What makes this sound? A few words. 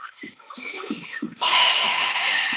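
breath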